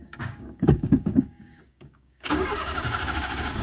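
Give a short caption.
Fiat Seicento 900's 899 cc four-cylinder engine being started. A few clicks and knocks come first.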